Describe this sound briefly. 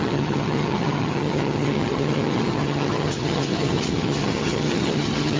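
Container freight wagons rolling past: a steady rumble of steel wheels on rail.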